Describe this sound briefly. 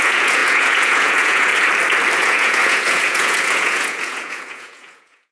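Audience applauding.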